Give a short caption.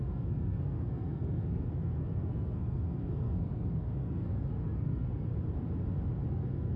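Steady in-flight cabin noise of an Airbus A220-300: an even, deep rumble of airflow and its Pratt & Whitney PW1500G geared turbofan engines, heard from a window seat.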